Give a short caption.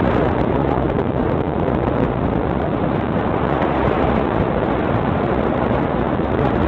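Steady wind rush over the microphone of a camera riding on a foam HobbyKing Fox RC glider in flight.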